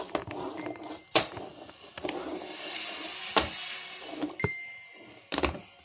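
Fingerboard clacking and knocking against a felt-covered table as tricks are tried: a string of sharp clacks, roughly one a second, with a softer scrape of the little board's wheels and deck between them.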